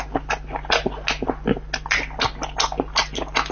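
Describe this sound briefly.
Close-miked eating sounds of a person eating spicy snails: a quick, irregular run of wet smacking and clicking from the mouth as the snail meat is sucked and chewed, with the shells worked apart between the fingers.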